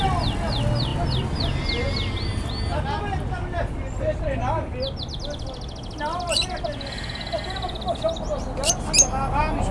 The Birds Fair in Porto.
The last vendors are packing bird cages into a truck.
Zoom H4n
Porto, Portugal, 14 December